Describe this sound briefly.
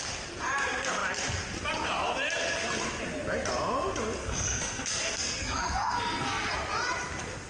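Badminton doubles rally on a hardwood gym court: sharp racket strikes on the shuttlecock, sneaker squeaks and footfalls, repeated throughout and ringing in the large hall, with voices from other courts.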